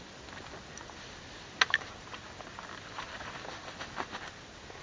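Metal utensil clicking against a small metal toasting rack as slices of bread are turned over a campfire: two sharp clicks close together about two seconds in, then a run of light ticks and crackles.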